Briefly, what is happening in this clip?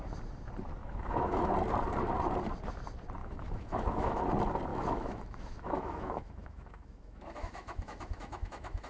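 Motorcycle on a rough dirt track.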